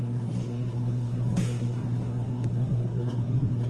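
Steady low mechanical hum of room machinery, with a few brief light scrapes of forks on plates.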